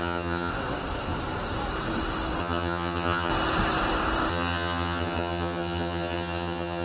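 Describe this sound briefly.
Steady whine of jet aircraft engines running, several high unchanging tones over a continuous rushing noise, with a crowd's voices chattering underneath.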